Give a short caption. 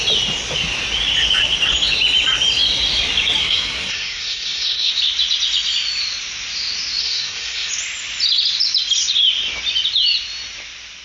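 Recorded nature birdsong: many small birds chirping over a steady outdoor hiss.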